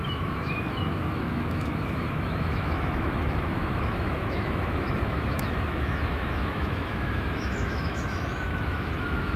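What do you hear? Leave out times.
Airbus A321 jet landing and rolling out: a steady low rumble from the engines.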